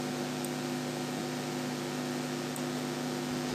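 Steady low electrical hum with hiss: the background noise of the narrator's recording, with a few faint ticks.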